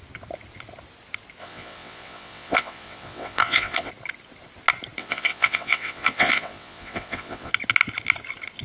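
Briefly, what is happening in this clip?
Underwater recording under lake ice.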